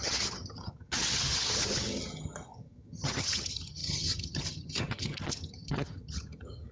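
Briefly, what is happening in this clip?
Close handling noise as a phone camera is set up on a table.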